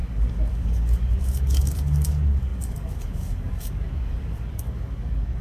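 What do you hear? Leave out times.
Scattered small clicks and crackles of gloved fingers handling the climbing vine of a Dioscorea elephantipes and its dry brown leaves, over a low steady rumble.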